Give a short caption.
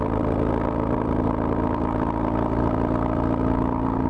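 Harley-Davidson Dyna Street Bob's V-twin running at freeway speed through a Bassani Road Rage 2-into-1 exhaust.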